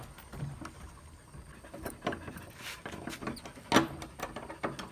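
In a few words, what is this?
dog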